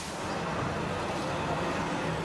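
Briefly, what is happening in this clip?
City street traffic noise: a steady rumble and hiss of passing vehicles.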